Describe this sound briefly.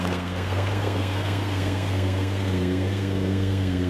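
Jeep Wrangler Rubicon JL wading through a deep muddy water crossing: a steady low engine drone under the continuous rush and churn of water pushed aside by the tyres and bumper.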